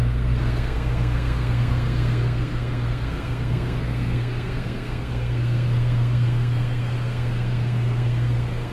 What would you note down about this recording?
Rest in the market, Traffic sound, Walk through the market